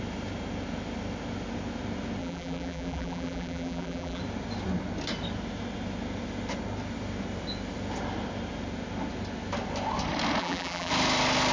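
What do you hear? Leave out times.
Excavator-mounted piling rig driving an AZ 47 steel sheet pile: the machine runs steadily.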